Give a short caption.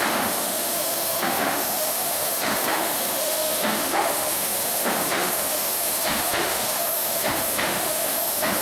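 Hammers striking a hot steel boiler plate being hand-flanged into a steam-locomotive firebox tube sheet.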